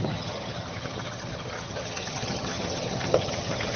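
Steady sizzling of hot frying oil, with a soft tap a little past three seconds in.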